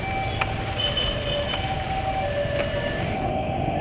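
A motor scooter riding slowly in dense motorcycle and car traffic: steady engine and road noise, with a few faint whines coming and going.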